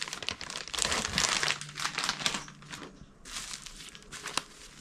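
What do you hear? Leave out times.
Clear plastic saree packaging crinkling and crackling as it is handled and opened.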